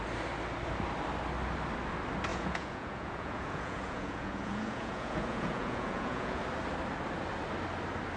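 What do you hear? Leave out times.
City street traffic: a steady wash of passing cars.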